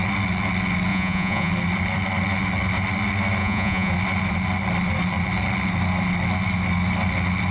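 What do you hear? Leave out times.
Tricopter's electric motors and propellers buzzing steadily in flight, heard up close from the camera mounted on the craft.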